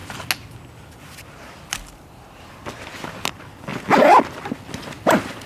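Backpack gear being handled: a few sharp clicks of buckles and clips, and a louder rustle of pack fabric and dry leaves just before four seconds in.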